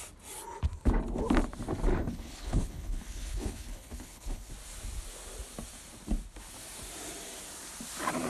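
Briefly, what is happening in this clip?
Knocks and bumps from a camera being handled and moved, over a hiss of wind on the microphone.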